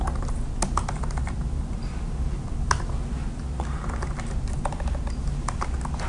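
Typing on a computer keyboard: irregular keystroke clicks, some in quick runs, over a low steady hum.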